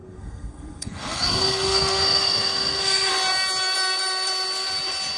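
Ryobi ONE+ 18V cordless trim router switched on with a click about half a second in, spinning up quickly to a steady high whine as it cuts a chamfer on the end of a timber decking board.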